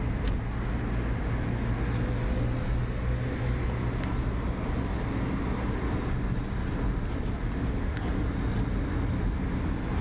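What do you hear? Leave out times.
Steady low rumble of a car driving along a city road: engine and tyre noise heard from inside the moving car, with other traffic alongside.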